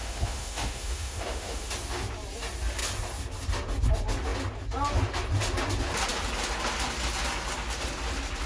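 A cloth rubbing and wiping a cupboard shelf, with small knocks and scrapes from handling, while a dove coos in the background.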